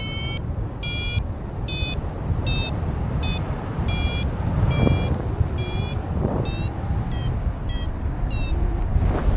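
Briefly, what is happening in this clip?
Wind rushing over the microphone in flight.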